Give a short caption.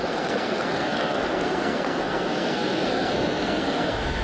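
Ocean surf breaking and washing on the beach, a steady rush of water.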